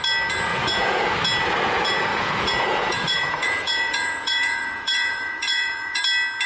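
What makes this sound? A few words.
crossing bell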